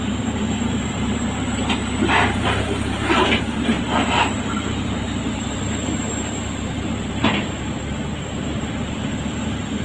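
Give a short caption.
Heavy-equipment diesel engine running steadily.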